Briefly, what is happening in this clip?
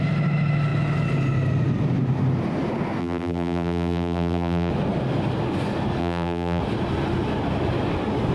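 Class 70 diesel locomotive approaching and passing with an intermodal freight train. Its engine drone grows steadily louder.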